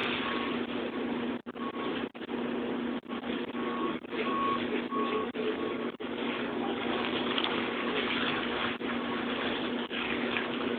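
Steady low hum and hiss of background room noise, with a few groups of short faint beeps repeating about every half second, early and again near the middle.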